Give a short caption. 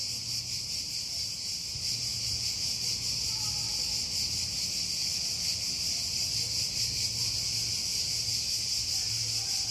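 A steady, high-pitched insect chorus running without a break.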